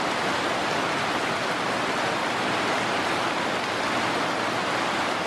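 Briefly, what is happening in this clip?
Steady rain shower falling on rainforest foliage: an even, unbroken hiss with no separate drops standing out.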